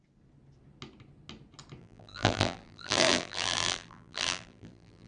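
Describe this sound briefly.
Cordless drill/driver driving a screw into soft plastic in several short bursts.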